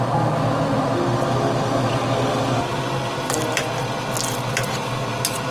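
A clay pot of broth boiling with a steady bubbling noise, then a metal spoon clinking and scraping against an enamel tray four times as meatball mixture is scooped out, in the second half.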